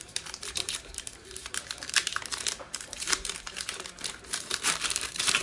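Shiny foil wrapper of an Illusions football card pack crinkling as it is torn open by hand, a dense crackle that grows louder near the end as the wrapper is pulled apart.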